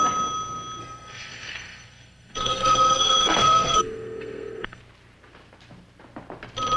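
Telephone bell ringing in a repeating ring-and-pause pattern: a ring fading out at the start, a ring of about a second and a half some two and a half seconds in, and another starting near the end.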